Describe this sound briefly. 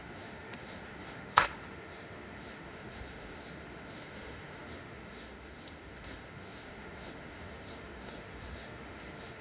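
Small birds chirping over and over in short, high calls against a steady outdoor hiss.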